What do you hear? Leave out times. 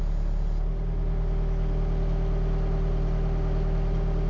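Diesel engine of a backhoe running steadily at idle. A higher whine comes in and drops out several times.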